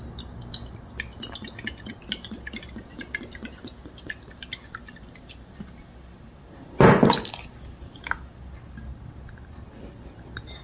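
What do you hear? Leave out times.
Soy sauce trickling softly from a bottle into a plastic measuring cup.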